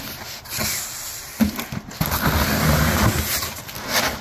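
A utility knife slitting the packing tape along the top seam of a cardboard box, a scratchy cutting noise lasting about two seconds in the second half, with a few sharp clicks and knocks from handling the box.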